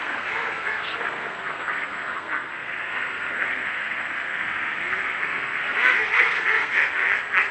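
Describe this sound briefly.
A large flock of ducks quacking and chattering together.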